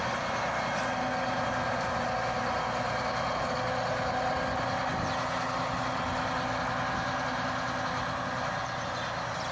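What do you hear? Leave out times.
John Deere 8295RT tracked tractor's diesel engine running steadily as the machine drives past on its rubber tracks and turns away.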